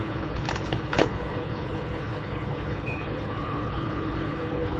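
Kit parts being handled in a cardboard box: a few short clicks and knocks about a second in, over a steady low background rumble.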